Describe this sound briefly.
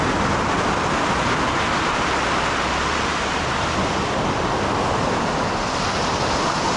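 Sea waves breaking and washing up the beach.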